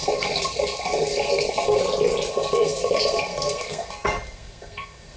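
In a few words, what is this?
pouring water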